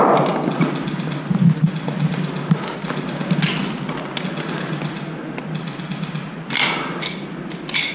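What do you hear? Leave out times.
Sporadic sharp clicks and knocks from an airsoft skirmish, each with a short echo off the brick corridor, about half a dozen spread out at irregular intervals.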